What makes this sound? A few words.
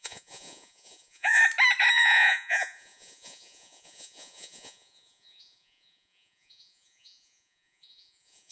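rooster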